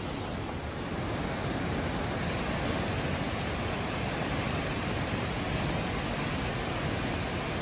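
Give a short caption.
Rushing water from Inukai Falls and the swollen, rocky river below it: a loud, steady, even noise that shifts slightly in character a couple of times.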